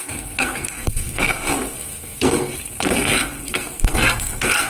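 Steel spoon stirring and scraping melon seeds as they roast in a frying pan: repeated swishing strokes about once a second, with a few sharp knocks of the spoon against the pan, near the start and toward the end.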